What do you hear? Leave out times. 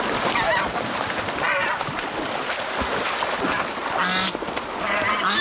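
Stream water running steadily.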